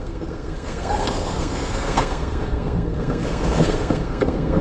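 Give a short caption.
Mountain bike rolling along a leaf-covered dirt trail: steady tyre and rattle noise with wind on the microphone.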